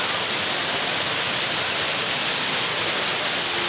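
Steady rushing of a river in flash flood, fast turbulent floodwater overflowing its banks, as an even, unbroken wash of noise.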